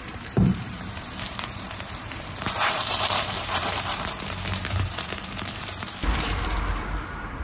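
Winged gyoza frying in oil in a nonstick frying pan, a dense sizzling crackle that swells louder in the middle and dies down near the end. A single sharp knock about half a second in.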